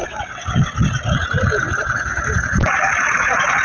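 Tractor engine running at low revs, with uneven low pulses and faint voices in the background. A sharp knock right at the start is the loudest sound.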